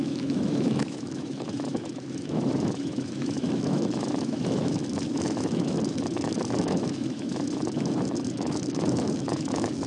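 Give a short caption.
Bicycle ridden over a rough dirt trail: a steady rumble of tyres and ride noise with frequent small rattles and knocks from the bumpy ground.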